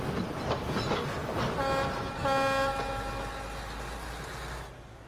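Steam locomotive running with a rhythmic clicking of wheels over the rail joints, giving two short whistle toots about two seconds in; the running sound drops away near the end.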